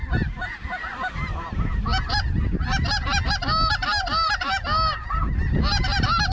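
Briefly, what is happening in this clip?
A flock of snow geese calling overhead, a dense chorus of high, yelping honks.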